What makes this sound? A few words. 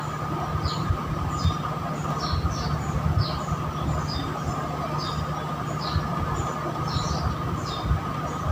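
bird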